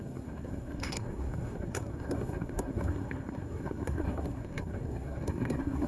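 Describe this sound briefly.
Steel tongs, ladle and spoon clinking and tapping against a stainless steel saucepan as scum is skimmed from simmering fish broth. A dozen or so sharp taps are scattered over a low, steady bubbling.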